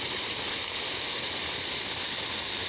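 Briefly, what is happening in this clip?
Small waterfall on a mountain creek, water spilling over rocks into a pool with a steady, unbroken rushing splash.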